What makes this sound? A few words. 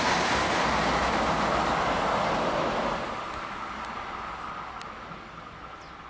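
train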